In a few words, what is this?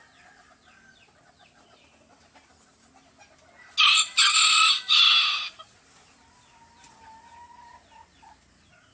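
rooster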